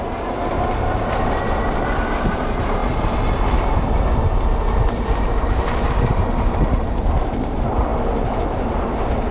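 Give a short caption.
Lectric XP e-bike rolling over brick pavers: a loud rattling rumble from the tyres. Under it.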